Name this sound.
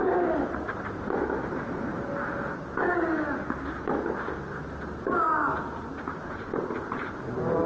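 tennis ball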